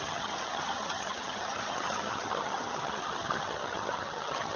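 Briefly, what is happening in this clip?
Small rocky forest stream running steadily over stones and little cascades, a constant splashing of water.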